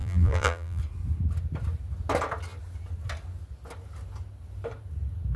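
Aluminum ladder knocking and clunking several times as a man climbs it against a brick wall, over a low rumble of wind on the microphone that swells around half a second in and again near the end.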